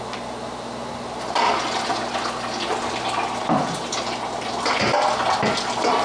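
Water splashing and dripping as a boiled whole duck is lifted out of a large aluminium stockpot, with knocks and clinks of a utensil against the pot and bowl. Quiet at first, a knock about a second in, then splashing and clatter through the last few seconds.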